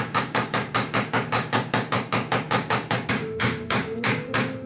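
Steady rapid hammer blows, about five a second and easing to about four, drive a new wheel bearing into an ATV rear knuckle housing through the old bearing's ground-down outer shell. In the second half the blows take on a more solid ring, the sound that tells the bearing is seated all the way in.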